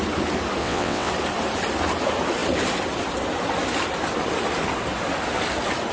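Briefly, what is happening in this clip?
Creek water rushing steadily down a small cascade over sandstone boulders, with faint splashes now and then as the hiker wades through the stream.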